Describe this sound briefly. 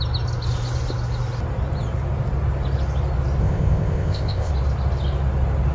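Small birds chirping now and then, over a low, steady rumble.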